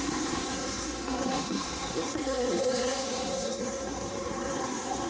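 Mini FPV racing quadcopter's brushless motors and propellers whining steadily in flight, the pitch drifting slightly upward. A single sharp click about two and a half seconds in.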